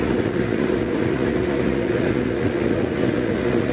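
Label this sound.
jet engine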